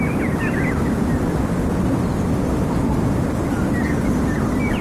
City Atmo B
City atmo recorded with TASCAM DR40 and processed in Adobe Audition CC.
a, ambiance, ambience, ambient, background, city, field-recording, people, soundscape, town, traffic